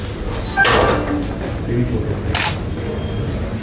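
Indistinct voices in the background, with two brief noisy sounds: the louder about a second in, the other about two and a half seconds in.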